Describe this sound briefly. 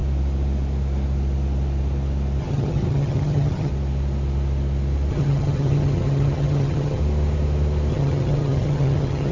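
Aircraft engine drone, steady and loud.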